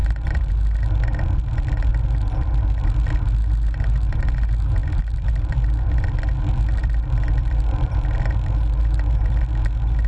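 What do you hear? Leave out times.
Steady wind rush and tyre rumble picked up by a GoPro on the handlebar of a moving cyclocross bike, heavy in the low end with no break.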